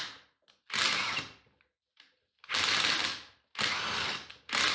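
Two cordless high-torque impact wrenches, a Kobalt 24V XTR and a Ridgid 18V Octane, coupled socket to socket and hammering against each other. They run in repeated bursts of under a second with short pauses between them, about five times.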